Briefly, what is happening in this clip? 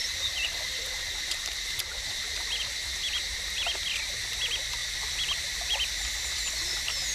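Forest ambience.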